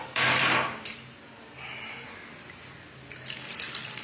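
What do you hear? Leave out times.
Water being poured into a kadai of half-cooked dried peas and vegetables, with sharp metal clanks of a vessel or spoon against the pan.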